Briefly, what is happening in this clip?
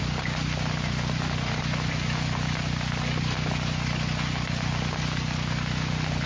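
Steady rain with scattered small drips and ticks of water landing, over a steady low hum.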